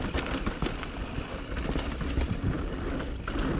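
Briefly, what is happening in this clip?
Mountain bike ridden fast down a rough trail: constant wind rush on the microphone with tyre noise and frequent knocks and rattles from the bike over the ground.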